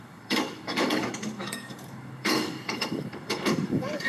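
Two sharp metallic clanks about two seconds apart, each followed by rattling, from a slowly moving flatbed truck loaded with strapped storage containers.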